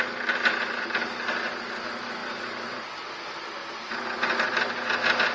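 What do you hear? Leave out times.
Stepper motor driving a belt-driven carriage along steel guide rods on a homemade CNC axis: a steady pitched hum with a fast, even ticking.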